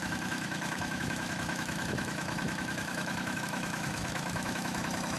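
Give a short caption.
Balkan MK50-3 moped's 50cc two-stroke single-cylinder engine idling steadily.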